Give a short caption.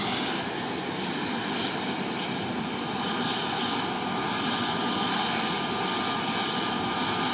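COMAC C919 airliner's CFM LEAP-1C turbofan engines running at taxi power as the jet taxis and turns toward the listener.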